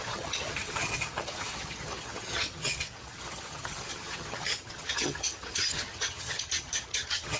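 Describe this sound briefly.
Light clicking and clattering of a folding camp table and chair's frame pieces being handled and put together.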